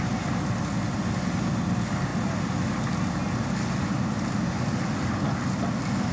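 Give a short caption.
JCB 3DX backhoe loader's diesel engine running steadily under load as the backhoe arm digs and swings topsoil.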